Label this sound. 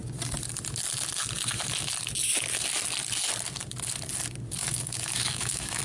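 foil wrapper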